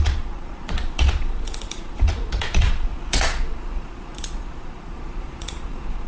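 Computer keyboard typing: a short run of irregular keystrokes entering values, bunched in the first half with the sharpest tap around the middle, then a few isolated taps.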